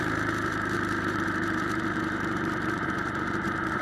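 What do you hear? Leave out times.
Ducati Monster 696's air-cooled L-twin engine running steadily while riding, heard close up, with its pitch rising now and then as it accelerates.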